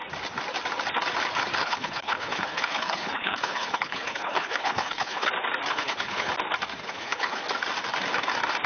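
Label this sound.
well pulley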